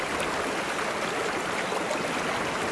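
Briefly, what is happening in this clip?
Shallow mountain stream flowing steadily over flat rock shelves, an even rush of water, with a single sharp click late on.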